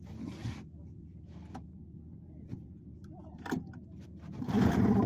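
One pull on the recoil starter of an old two-cylinder outboard motor about four and a half seconds in, the engine turning over briefly without catching, after a few light clicks of hands working the controls. The engine keeps refusing to start, which the owner suspects is fuel not getting through.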